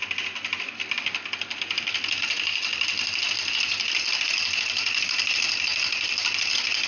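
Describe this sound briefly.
Hand mixer beaters whisking a thin batter in a steel bowl: a dense, rapid clatter of the beaters against the steel.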